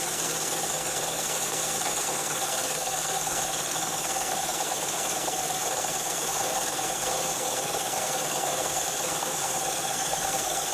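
A drill spinning a small Harbor Freight two-stroke generator engine over through an extension on its flywheel nut. It makes a steady whir that cuts off suddenly near the end. The engine does not catch, because it is flooded with gasoline.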